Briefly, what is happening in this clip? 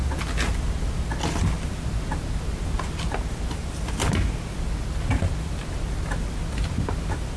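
Kittens' claws scratching and scrabbling on a corrugated cardboard scratcher, with irregular sharp clicks and taps from paws landing and pushing off.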